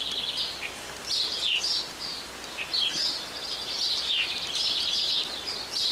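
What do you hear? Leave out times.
Songbirds chirping and singing: many short high chirps with a few rapid trills now and then.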